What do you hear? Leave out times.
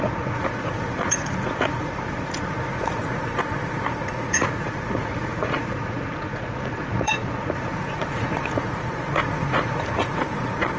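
A person eating stir-fried noodles (pancit guisado) with a fork, heard close: quiet chewing and mouth sounds with scattered short clicks of the fork and plate.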